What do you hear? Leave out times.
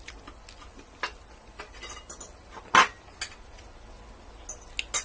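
Spoons and forks clinking on plates as people eat: scattered light clicks.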